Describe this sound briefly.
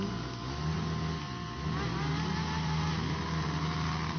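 Sport motorcycle engine held at high revs during a burnout, the rear tyre spinning on the asphalt. The revs waver up and down.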